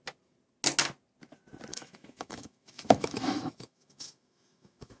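Handling noise: rustling and clatter with small clicks, in two louder bursts about one second and three seconds in, as the camera and work are moved about over the opened oscilloscope.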